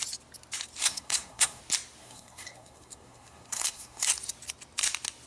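Plastic layers of a brand-new stickerless QiYi 3x3 speed cube being turned by hand, giving a string of sharp, irregular clicks as the faces snap round on its first turns.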